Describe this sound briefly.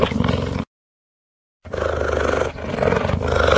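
Cheetah vocalising: a continuous low rumbling call that swells and fades in quick pulses.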